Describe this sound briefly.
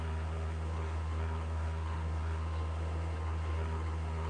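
Oliver 1850 tractor's six-cylinder engine running steadily while pulling a manure spreader across a field. It is heard close up from on top of the hood, with a strong, even low hum.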